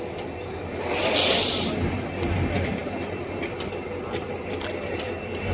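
Train of passenger coaches rolling slowly past on jointed track: a steady low rumble with scattered wheel clicks. A brief hiss comes about a second in.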